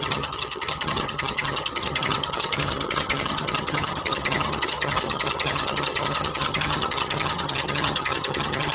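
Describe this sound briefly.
Massey Ferguson 1035 DI tractor's 35 hp three-cylinder diesel engine running steadily at idle, a rapid even knocking of firing strokes.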